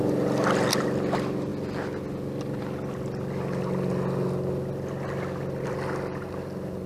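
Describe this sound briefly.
Steady low drone of a boat motor out on the lake.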